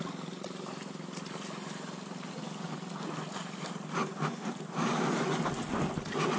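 Steady engine drone of a motorboat. From about four and a half seconds in, water splashing and handling noise grow louder over it.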